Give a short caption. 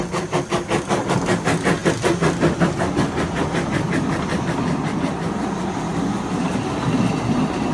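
Narrow-gauge steam locomotive working a train.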